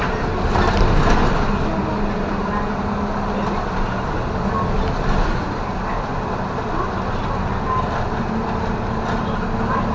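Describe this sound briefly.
Running noise inside a Tokyo city bus under way.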